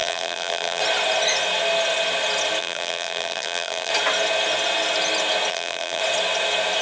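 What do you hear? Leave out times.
Cloth rubbing and wiping over an electric kick scooter's deck and body, with a few light clicks from handling it, over a steady background hum.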